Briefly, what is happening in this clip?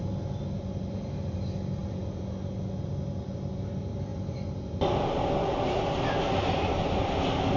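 Singapore MRT train heard from inside the car.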